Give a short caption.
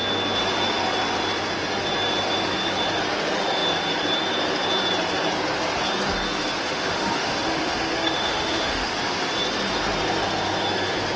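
Canister vacuum cleaner running steadily, with a thin high whine that drops out briefly a few times, as the nozzle sucks over a floor mat.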